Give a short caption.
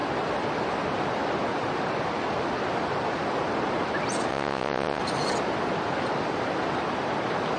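Steady rushing of running water, even and unbroken.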